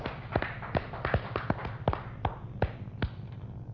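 Sparse handclaps from a few people, irregular and thinning out, stopping a little after three seconds in.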